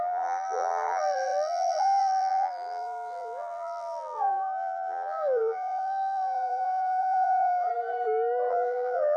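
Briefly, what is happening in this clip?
A pack of wolves howling in chorus: long held howls overlap, with other voices gliding up and down above and below them.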